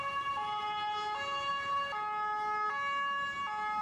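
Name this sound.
fire truck siren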